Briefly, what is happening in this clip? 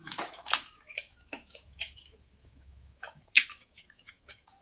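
Close-up chewing and mouth sounds of someone eating spicy instant noodles, with many short, irregular wet smacks and clicks. The sound is fairly quiet.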